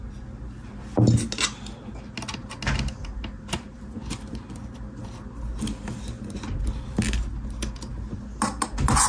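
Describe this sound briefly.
Scattered small clicks, taps and scrapes of metal parts and a small screwdriver as an Apple USB SuperDrive's aluminium case and slim optical drive are handled and unscrewed.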